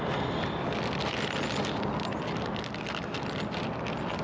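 Clear plastic bag crinkling and crackling as it is handled, with irregular sharp crackles that are densest about a second in.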